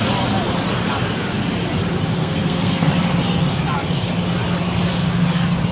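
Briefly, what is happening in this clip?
Two rear-mounted turbofan engines of a Bombardier Global business jet running at taxi power: a steady low drone with a jet hiss.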